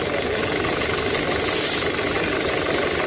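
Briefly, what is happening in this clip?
An engine running steadily with a fast, even knocking beat.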